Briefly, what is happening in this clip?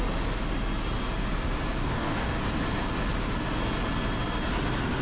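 Airbus H130 helicopter in cruise flight, heard from inside the cabin: a loud, steady drone of rotor and engine, heaviest at the low end, with a few faint steady whines above it.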